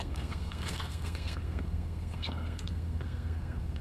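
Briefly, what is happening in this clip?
Cardboard football trading cards being slid and flicked through by hand: a handful of short card snaps and rustles, scattered irregularly, over a steady low hum.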